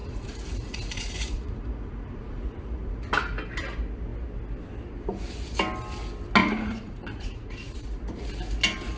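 Wooden spoon stirring chopped onion and garlic in a stainless steel pot: a stretch of scraping along the pot, then four sharp knocks of the spoon against the metal, a couple of them leaving a brief ring.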